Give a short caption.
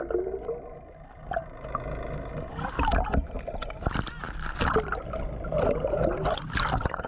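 Water gurgling and sloshing as heard with the microphone underwater, under a steady low rumble, with irregular sharp knocks and clicks throughout.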